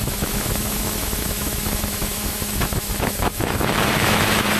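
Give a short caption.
Onboard sound of a radio-controlled model airplane in flight: the motor and propeller drone at a steady pitch that shifts a few times.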